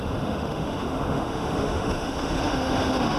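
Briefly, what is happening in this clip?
Wind buffeting the microphone.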